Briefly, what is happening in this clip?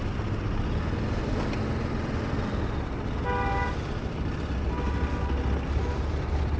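Riding noise of a TVS Apache RR 310's single-cylinder engine at highway speed: a steady low engine drone under wind rush.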